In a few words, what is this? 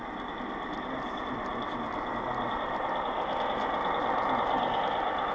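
model train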